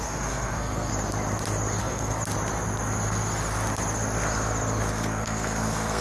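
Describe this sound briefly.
Steady, high-pitched insect chorus, with scattered sharp clicks and knocks.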